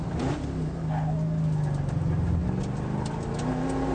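Holden VH Commodore SS V8 engine heard from inside the cabin while the car brakes hard from about 97 to under 40 km/h for a bend. The engine note blips up briefly, holds steady, drops as the gears come down, then steps up to a higher steady note near the end as the car drives through the corner.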